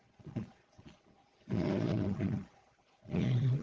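Two low, drawn-out vocal sounds, about a second each, the first about two seconds in and the second near the end.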